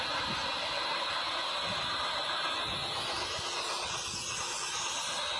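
Light helicopter running on the ground with its main rotor turning: a loud, steady, dense rush and hiss of engine and rotor noise.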